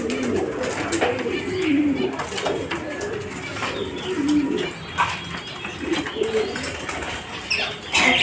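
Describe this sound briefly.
Domestic pigeons cooing over and over in low, warbling calls, with scattered clicks and a few short, higher calls in between.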